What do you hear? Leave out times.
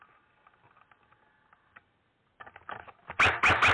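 Airsoft gun fired on full auto, very close, in long rattling bursts with a motor hum under the shots.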